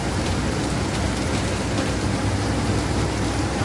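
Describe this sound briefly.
Heavy monsoon rain falling steadily, a constant hiss with faint drop clicks.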